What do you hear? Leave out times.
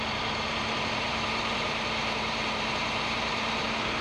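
Fire engine's diesel engine running steadily beside a hydrant.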